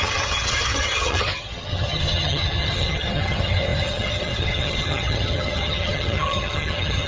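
Truck-mounted down-the-hole (DTH) drilling rig: the hammer's hissing, rattling compressed-air flush cuts off abruptly under one and a half seconds in. After that the rig's engine and high-pressure air compressor keep running in a steady low drone.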